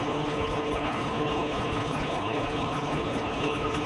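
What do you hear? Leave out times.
New Holland T7.245 tractor's six-cylinder diesel engine running steadily under load, pulling a three-point tile plow through the soil, heard from inside the cab. A constant hum with a steady whine over it.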